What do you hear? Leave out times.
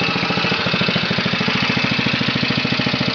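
Briggs & Stratton 5 hp single-cylinder engine on a minibike running steadily right after its first start-up from new old stock.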